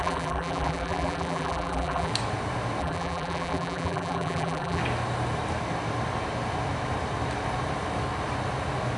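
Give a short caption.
Steady low hum and rushing noise of a wall-mounted air conditioner.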